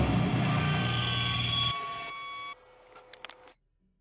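Final hit of a grindcore drum take ringing out: cymbals and drums decay, most of the sound stops about two seconds in, and a thinner ring lasts almost a second longer. A few light clicks follow before the sound cuts off.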